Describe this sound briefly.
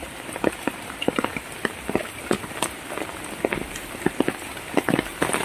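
Heavy rain falling steadily.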